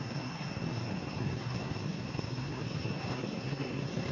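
Steady outdoor background noise: a constant low rumble with a continuous high-pitched whine held at an even pitch over it.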